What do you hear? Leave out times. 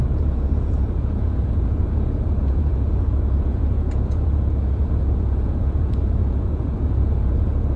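Steady low rumble of a car heard from inside the cabin while it creeps in slow traffic.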